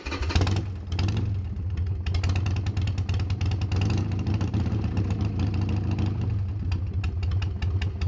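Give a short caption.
A few short clicks.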